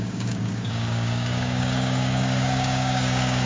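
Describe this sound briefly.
Polaris ATV engine running at a low, steady speed while pulling a trailer loaded with firewood.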